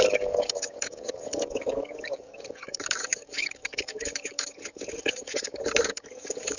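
Plastic bags and snack packets crinkling and rustling, with many small clicks and taps, as goods are handled and packed at a shop counter. Faint voices murmur underneath.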